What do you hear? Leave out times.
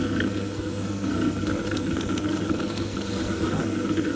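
Pottery wheel motor humming steadily as the wheel spins a wet-clay bowl being thrown.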